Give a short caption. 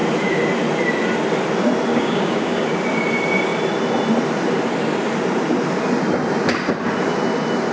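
R142 subway car running, with a steady rumble of wheels on rail.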